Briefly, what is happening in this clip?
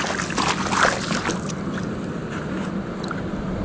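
Water splashing and sloshing in two short spells, over a steady low hum.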